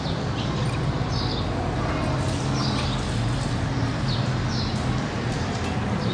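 Small birds chirping, short high falling chirps repeated every half second or so over a steady low background hum, with one lower falling call near the end.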